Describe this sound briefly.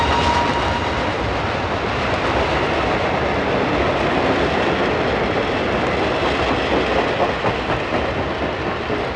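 Steam passenger train behind a K2 locomotive rushing past, a steady rumble with rail clatter; its chime whistle cuts off in the first moment.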